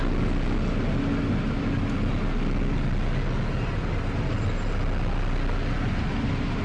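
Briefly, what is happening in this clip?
Coach engine and cabin noise heard from inside the bus: a loud, steady low rumble with a faint hum.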